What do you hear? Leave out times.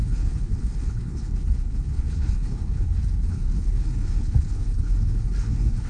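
Low, uneven rumble of background noise in a large store, picked up on a handheld camera's microphone, with a few faint ticks.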